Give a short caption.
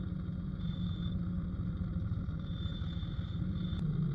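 Benchtop drill press motor running steadily while the bit drills into wood, with a thin high whine over a deep hum.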